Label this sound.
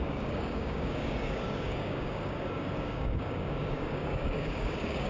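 wind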